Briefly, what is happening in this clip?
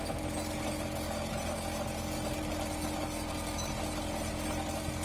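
Excavator-mounted vibratory pile hammer running continuously, a loud, steady rapid rattle as it vibrates a pile into the soil. Under it is a low engine and hydraulic hum that shifts in pitch a few times.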